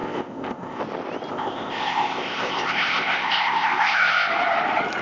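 A car drifting, its tyres screeching in a long skid over the engine, growing louder about one and a half seconds in.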